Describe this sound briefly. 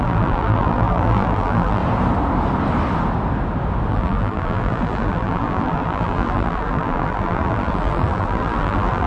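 Steady road traffic noise from cars passing on the road below, swelling and easing gently, with wind rumbling on the microphone.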